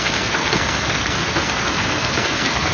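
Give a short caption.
Torrential rain mixed with hail pouring down onto a flooded street, lawn and pavement: a dense, steady hiss.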